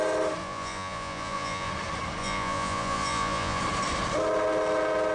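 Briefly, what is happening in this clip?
CSX freight train rolling by with steady wheel-on-rail noise.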